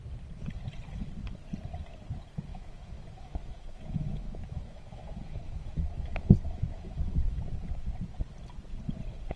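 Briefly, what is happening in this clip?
Water moving around a camera held underwater while swimming: a muffled, irregular low rumble and swish, with a few sharp clicks scattered through.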